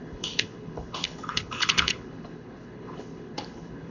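Computer keyboard keys being pressed: a quick run of clicking keystrokes from about half a second to two seconds in, then a couple of lighter taps later.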